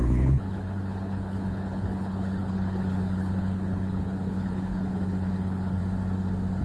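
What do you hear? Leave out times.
Heavy diesel earthmoving-machine engine running steadily at constant speed, with a deep, even hum.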